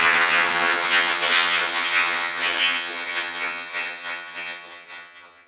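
Audience applauding, dense clapping that fades away near the end.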